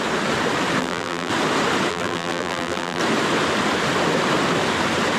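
Small mountain stream rushing steadily over rocks through a whitewater cascade.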